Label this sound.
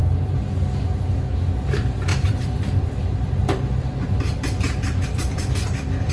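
fork whisking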